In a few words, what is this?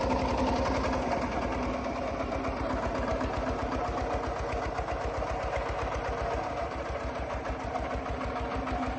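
tractor engine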